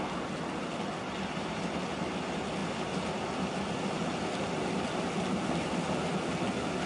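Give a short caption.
Combine harvester running steadily while harvesting standing corn: engine and threshing machinery with a continuous mechanical hum.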